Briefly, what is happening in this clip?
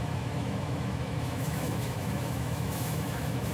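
A steady low machine hum, with a few short knocks and clicks over it.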